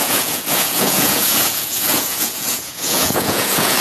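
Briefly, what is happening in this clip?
Foil balloons crinkling and rustling as a rottweiler paws and noses through them: a continuous crackly rustle with many sharp crackles.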